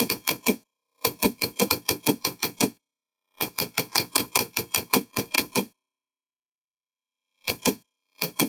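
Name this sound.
mouse click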